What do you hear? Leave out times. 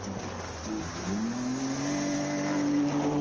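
Rally cars on a gravel stage, engines revving hard and dropping back through gear changes as they pass, one of them a Volvo 940 saloon sliding through a corner. The sound jumps abruptly several times between separate passes.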